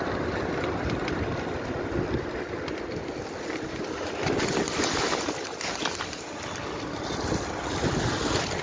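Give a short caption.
Electric mountain bike riding over a wet, rough lane.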